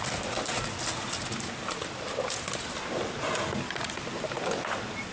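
Two young racehorse fillies walking on a grassy track, their hooves making irregular soft steps.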